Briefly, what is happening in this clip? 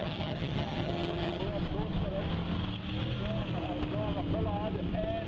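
Several open-wheel speedway racing cars (sprintcars and minisprints) running on a dirt oval, their engine notes rising and falling as they circulate.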